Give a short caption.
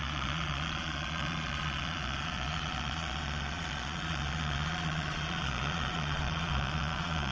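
Kubota L3750 tractor's diesel engine running steadily under load while pushing loose hay with a front-loader hay sweep.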